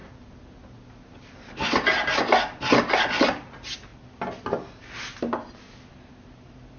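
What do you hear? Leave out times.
Small hand plane taking thin shavings off a piece of hardwood stock, in several runs of quick short strokes with quiet pauses between: the wood is being shaved a little at a time to sneak up on a tight fit.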